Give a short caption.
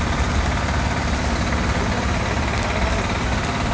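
Heavy road vehicle's engine running steadily in street traffic.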